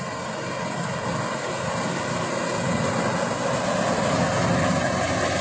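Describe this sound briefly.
Kubota DC-93 combine harvester running while it cuts and threshes rice: a steady engine and machinery drone that grows steadily louder as the machine approaches and passes close.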